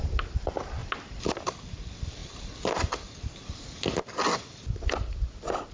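Food being cut or broken by hand: more than a dozen crisp snaps and crunches, spaced unevenly.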